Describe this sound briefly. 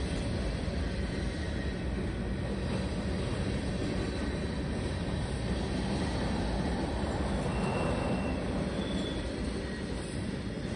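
Freight cars of a manifest train rolling past at steady speed: a continuous rumble and clatter of steel wheels on rail, with a few brief high squeals.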